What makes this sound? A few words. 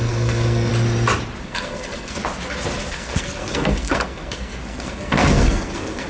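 thump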